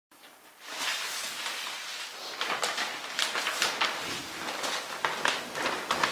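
Plastic sheeting crinkling and rustling as it is handled, with many scattered sharp clicks and small knocks. It starts abruptly just under half a second in, after dead silence.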